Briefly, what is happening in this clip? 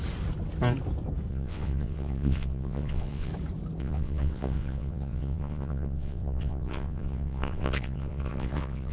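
Steady low rumble of wind on the microphone and choppy water around a small open fishing boat, with scattered short clicks and knocks from handling on board.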